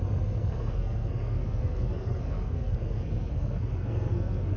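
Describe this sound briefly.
Busy outdoor street ambience: a steady low rumble with people's voices in the background.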